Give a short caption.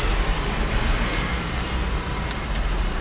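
Steady low rumble of a Volkswagen Vento 1.6 TDI diesel and its road noise, heard from inside the cabin while driving, with a couple of faint clicks.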